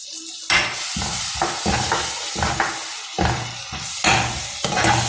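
Onions, chillies and tomato purée sizzling in hot oil in a pan, stirred with a metal spoon that scrapes the pan in short repeated strokes. The sizzle starts suddenly about half a second in.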